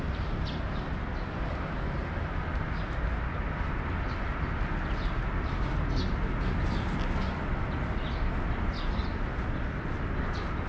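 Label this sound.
street ambience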